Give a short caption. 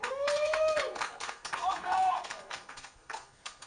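Audience members shouting and clapping.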